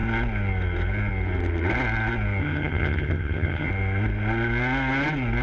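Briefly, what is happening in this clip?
Dirt bike engine revving up and falling away again and again as the bike accelerates, shifts and slows for turns.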